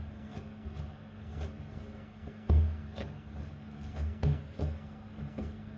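Oat bread dough being kneaded and pressed by hand on a countertop: soft low thuds, the strongest a little under three seconds in and again around four and a half seconds, over a steady low hum.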